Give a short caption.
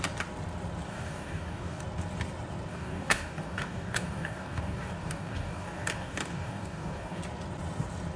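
A wooden spatula clicking and tapping against a metal frying pan of simmering curry, with the crinkle of a curry-powder packet, scattered sharp taps over a steady low hum.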